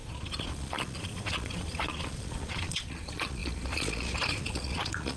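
Close-miked mouth sounds of a person chewing food, with irregular wet clicks and smacks.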